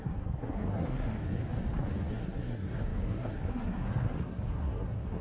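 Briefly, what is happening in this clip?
Wind buffeting the microphone of a rider on a Begode MSX electric unicycle in motion: a steady, rushing low rumble.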